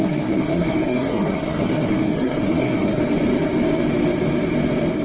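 Steady rushing noise from a loudspeaker driving a test duct to simulate fan noise, heard through a foam-lined expansion-chamber silencer that cuts it by around 17 dBA. Faint steady hums run through the hiss, which fades out near the end.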